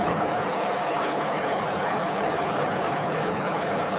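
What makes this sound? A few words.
helicopter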